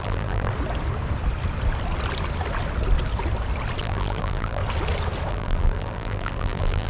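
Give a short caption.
Creek water running steadily, a continuous rushing with a heavy low rumble and small scattered splashy ticks.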